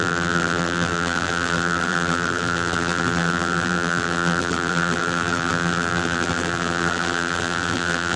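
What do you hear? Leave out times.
Sport motorcycle cruising at highway speed: a steady rush of wind over the microphone mixed with the engine's drone.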